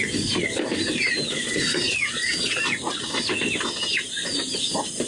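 Birds chirping in short, rapid, repeated calls over a constant rustling crackle.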